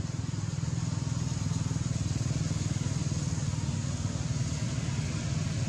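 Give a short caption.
A motor vehicle's engine running nearby.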